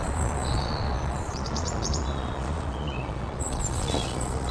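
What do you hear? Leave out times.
Small birds singing faintly in short, high chirping phrases over a steady low background rush.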